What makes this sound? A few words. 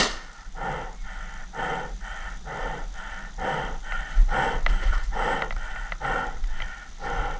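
airsoft gun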